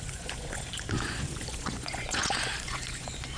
Bernières-sur-Seine, France - Blowing bank
On the Seine bank, there's a little hole in the ground. With waves, curiously the hole is blowing. It's like it were alive.
21 September 2016